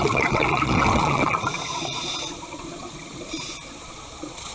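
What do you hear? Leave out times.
Scuba diver breathing underwater through a regulator.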